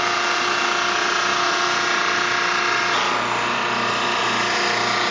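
Drum sander running: a faint, steady machine hum with several even tones under a light hiss.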